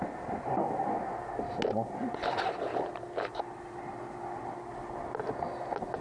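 Handling noise from inside an outdoor heat pump's sheet-metal cabinet as an insulation blanket is fitted around the compressor: rustling and scraping, a sharp knock on the metal about one and a half seconds in, and a few lighter clicks near the end.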